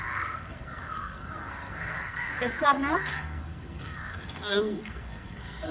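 A crow cawing, with short calls about halfway through and again near the end.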